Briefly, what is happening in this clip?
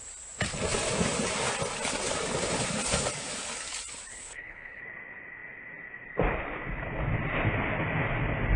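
Water splashing and churning as a big fish strikes and thrashes at the surface. There is a rushing stretch, a brief quieter dip.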